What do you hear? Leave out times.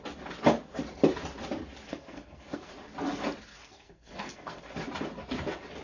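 Hands rummaging in a cardboard box of camera accessories: rustling packaging with irregular knocks and clicks.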